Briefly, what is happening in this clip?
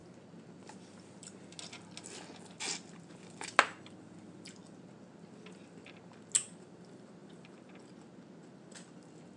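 Close-up eating of buttery corn on the cob: irregular wet smacks and chewing sounds.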